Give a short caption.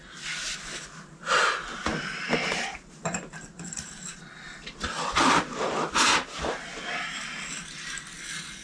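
Metal pipe fittings and tools being handled.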